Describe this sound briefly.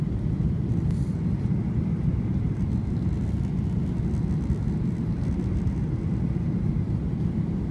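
Steady low cabin rumble of a Boeing 737-800 descending on approach: engine and airflow noise heard from a window seat over the wing, with a faint steady whine.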